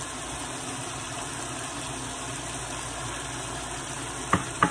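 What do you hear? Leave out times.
Sliced ripe plantains frying in oil in a skillet, a steady sizzle, with a few sharp clicks of a metal fork against the pan.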